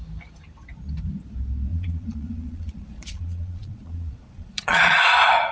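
A man drinking beer from a can, with faint low swallowing sounds for a few seconds. About four and a half seconds in comes a loud, breathy exhale, a satisfied 'ahh' sigh after the swig, lasting about a second and fading out.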